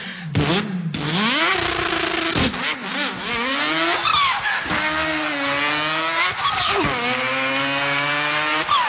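A man's vocal impression of a car engine, made into a microphone. The pitch revs up in rising glides and drops back every second or two, like a car accelerating up through the gears.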